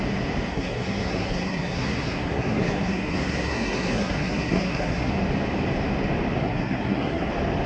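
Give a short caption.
E7/W7-series Hokuriku Shinkansen train starting off and pulling out along the platform.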